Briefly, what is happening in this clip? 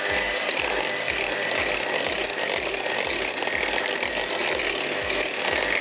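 Electric hand mixer running steadily with a whine, its beaters whisking cream and powdered sugar in a glass bowl.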